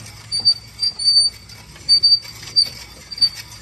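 Crank tongue jack on a pop-up camper being wound down to lower the tongue onto the tractor's hitch ball. It gives short, high squeaks, roughly two a second, with faint mechanical clicks.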